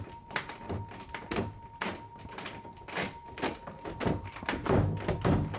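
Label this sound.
door knocking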